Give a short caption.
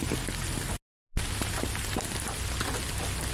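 Steady rain.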